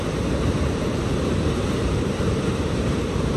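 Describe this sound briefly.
Waterfall of the Bhagirathi river pouring into a pool, a steady rush of falling water.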